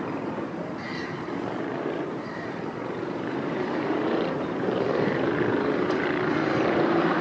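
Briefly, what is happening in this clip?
A distant engine drone that grows gradually louder.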